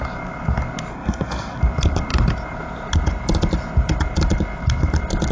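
Typing on a computer keyboard: irregular keystrokes, sparse at first and coming faster in the second half, as an IP address and subnet mask are entered at a command line.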